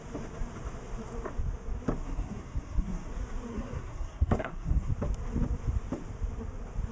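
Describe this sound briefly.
A mass of honeybees buzzing steadily as a package is shaken out into a top bar hive, the bees agitated by the dumping.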